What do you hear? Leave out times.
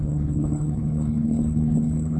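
Kenworth W900 semi's straight-piped diesel engine pulling hard under a heavy load, its note and a high turbo whistle rising through each pull.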